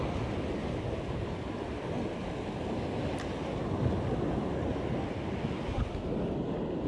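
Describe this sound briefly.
Sea waves breaking and washing over jetty rocks, swelling and easing, with wind buffeting the microphone.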